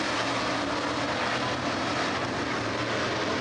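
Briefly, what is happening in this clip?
A field of Crate Late Model dirt-track race cars, running GM 602 crate small-block V8 engines, racing at speed. Several engines rise and fall in pitch in overlapping waves, making a loud, unbroken din.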